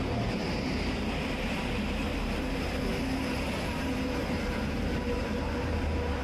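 Passenger train coaches rolling past at low speed as the train pulls out, a steady loud rumble of wheels on rails with a faint running whine.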